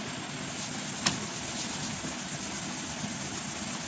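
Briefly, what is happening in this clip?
Raw leafy vegetables handled and torn by hand, making small crackles over a steady background hum.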